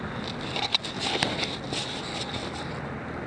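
Gasoline splashed from a plastic gas can onto a small kindling fire, which flares up with crackling and a few sharp pops from about a half to two and a half seconds in, over a steady background hiss.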